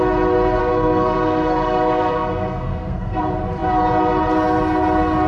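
Train horn blowing long blasts, a chord of several steady notes, with a short break about three seconds in before the next blast.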